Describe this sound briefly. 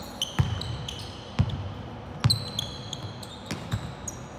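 Basketball bouncing several times on a hardwood court, with sneakers squeaking sharply on the floor as players cut and stop, echoing in a large hall.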